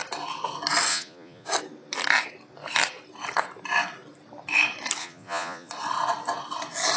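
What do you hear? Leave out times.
Metal spoons scraping and tapping on plates as two people eat, a run of short separate scrapes.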